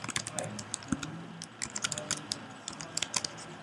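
Typing on a computer keyboard: a run of quick, irregular key clicks, fairly faint.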